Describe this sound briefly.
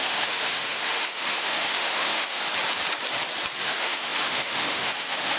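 Small hail mixed with rain falling on a wooden deck and railing during a severe thunderstorm: a dense, steady patter of many small impacts that holds even throughout.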